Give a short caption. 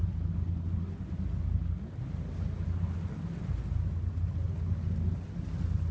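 Motorboat under way: the engine runs steadily, with wind buffeting the microphone and the rush of water from the wake.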